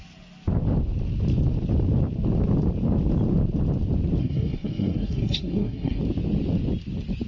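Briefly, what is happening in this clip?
A loud, low, fluttering rumble of wind buffeting the microphone.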